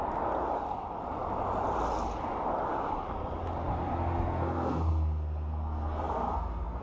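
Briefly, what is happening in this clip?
Steady rumble of wind and road noise from riding an electric scooter along a city road.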